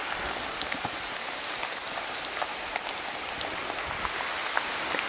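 Steady rain falling on the rainforest canopy and leaf litter, an even patter with a few faint clicks scattered through it.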